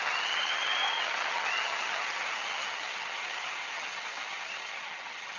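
A large audience applauding, the clapping gradually dying away.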